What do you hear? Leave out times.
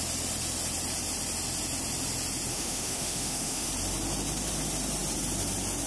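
Preet 849 combine harvester running steadily while its unloading auger pours tur grain onto a tarp: a constant engine hum under the continuous hiss of falling grain.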